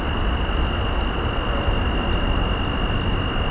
Austin, N Bluff Dr, Insects
USA, Texas, Austin, Road traffic, Insect, Night, Binaural
TX, USA